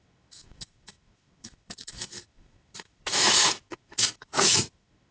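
Light clicks and scrapes of calligraphy tools, a knurled-handle knife among them, being handled on paper. Two louder scraping rustles come about three and four seconds in.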